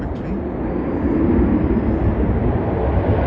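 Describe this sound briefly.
Navy EA-18G Growler's twin jet engines passing on a touch-and-go. A high whine wavers over the roar early on.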